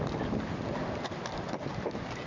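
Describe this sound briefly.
Longboard wheels rolling on a concrete boardwalk: a steady rolling rumble with scattered light clicks, and wind on the microphone.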